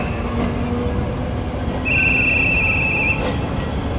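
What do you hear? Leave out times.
Hakodate city streetcars running on street track: a steady rumble of wheels and running gear as one tram pulls away and the two-car low-floor tram 9602 rolls past.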